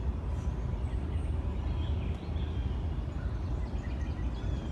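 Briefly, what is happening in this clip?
Swamp ambience: scattered bird chirps and calls.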